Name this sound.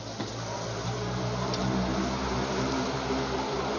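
grill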